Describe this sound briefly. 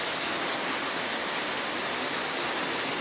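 PKP Cargo ET41 twin-section electric locomotive running light past at close range: a loud, steady rush of rolling noise from its wheels on the rails.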